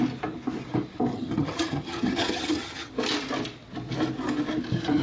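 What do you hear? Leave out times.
Parts of a Gryphon C-40 band saw being handled by hand as its head and motor assembly is unscrewed and lifted out of the plastic housing: a string of irregular knocks, clatters and rattles of plastic and metal parts.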